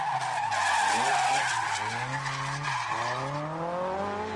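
Drift car sliding sideways through a corner with its tyres skidding, loudest in the middle. The engine note dips and then climbs as the throttle is worked.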